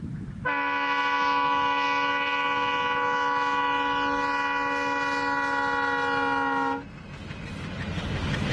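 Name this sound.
train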